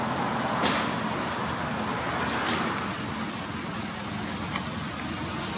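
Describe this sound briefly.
Steady background road-traffic noise with a low hum, and a few short knocks and clicks.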